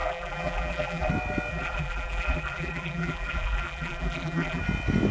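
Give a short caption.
EMD F40PH diesel locomotive's air horn sounding the grade-crossing signal: long, long, short, long.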